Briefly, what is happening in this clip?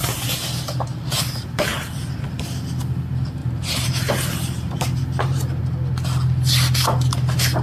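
Paper pages of a large book being turned and handled: repeated short rustles and soft flaps at irregular intervals.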